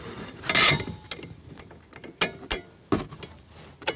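Aluminium parts and steel bolt hardware of a log jack clinking and knocking as a platform foot is fitted and a nut is started onto its carriage bolt. A loud rattling clatter comes just under a second in, then a few sharp separate clicks.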